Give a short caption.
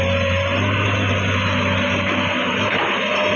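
Komatsu PC200 long-arm excavator's diesel engine running steadily under digging load.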